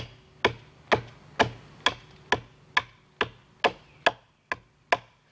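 Machete chopping into the end of a wooden pole: about a dozen sharp, evenly spaced strikes, roughly two a second, cutting a flat face into the pole's end.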